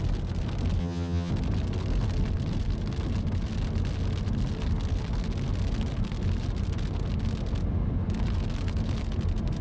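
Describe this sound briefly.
Car driving on a wet motorway in rain, heard from inside: steady road and tyre noise with rain striking the windscreen as many fine ticks.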